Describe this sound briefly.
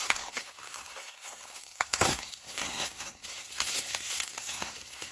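Bubble wrap crinkling and rustling as hands pull it off a phone box.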